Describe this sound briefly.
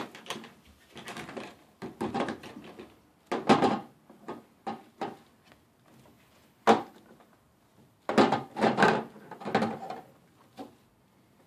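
Plastic toy kitchen and toy dishes being handled by a toddler: irregular bursts of knocking and clattering as pieces are moved and the little oven door is opened and banged, with quiet gaps between.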